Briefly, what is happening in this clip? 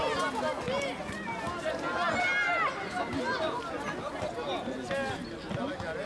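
Overlapping voices of spectators and young players talking and calling out over one another, with a few short sharp knocks scattered through.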